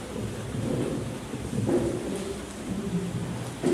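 Room noise of a large hall between speakers: faint, indistinct murmuring voices, rustling and a low rumble, with no clear sound standing out.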